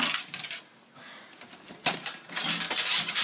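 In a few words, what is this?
wrestling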